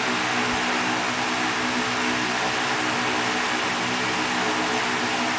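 Electric stand fan running: a steady, even hiss with a low hum under it.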